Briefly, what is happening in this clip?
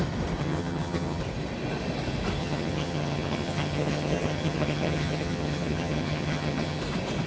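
Diesel freight locomotive's air horn sounding a chord of several notes: a short blast.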